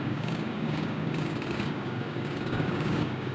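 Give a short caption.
Sewing machine running steadily as it stitches cloth, with a few brief rustles of the fabric being guided under the needle.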